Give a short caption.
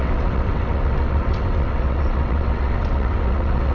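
Diesel engine of a converted Rottne H20 forestry machine running steadily close by, a constant low drone.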